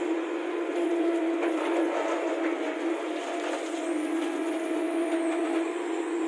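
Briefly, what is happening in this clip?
JCB 3CX backhoe loader running with a steady droning hum as its bucket digs a pit in stony soil.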